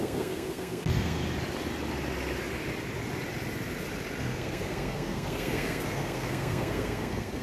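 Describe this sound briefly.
Diesel locomotive running slowly past with a train of flat wagons.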